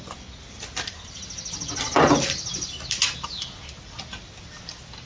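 Hand tool working on the 8 mm hex factory plug in the temperature-sender port of a GM LS cylinder head. A quick run of fine clicks leads into one sharp knock a little over one and a half seconds in, followed by a few lighter ticks.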